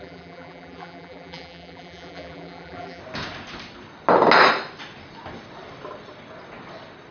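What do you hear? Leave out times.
Kitchenware being handled on a stone countertop: a few light knocks.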